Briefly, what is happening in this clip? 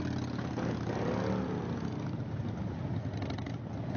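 Harley-Davidson V-twin motorcycle engines running steadily in a group ride, heard from a moving bike, with a couple of brief louder swells.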